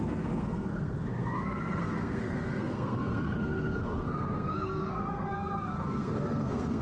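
MACK Rides launch coaster train running along its steel track with a steady rumble, riders screaming over it in rising and falling cries. The rumble eases off just after the end.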